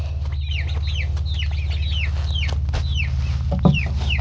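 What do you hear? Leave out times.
Baby chicks and ducklings peeping without pause.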